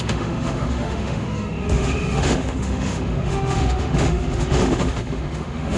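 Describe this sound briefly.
Komatsu WA100 wheel loader's 4.9-litre diesel engine running under load while ploughing snow, heard from the cab. Its pitch rises and falls as it works, with scattered knocks and clunks from the machine.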